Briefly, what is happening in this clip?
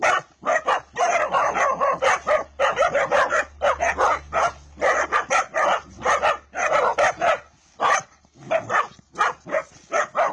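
Several Vizsla puppies barking and yipping over one another, a rapid string of short, high barks with hardly a pause.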